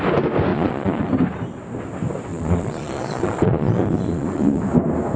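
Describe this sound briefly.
Thunder from an overhead storm, breaking in suddenly and rolling on with uneven swells.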